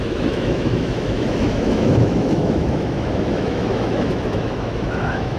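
Sea waves breaking and washing over shoreline boulders, a steady rushing surf, with wind buffeting the microphone.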